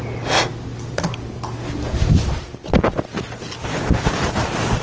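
Scattered clicks and knocks at a lectern as a laptop is worked, with the sharpest knock about three seconds in, over a steady low hum from the room's sound system.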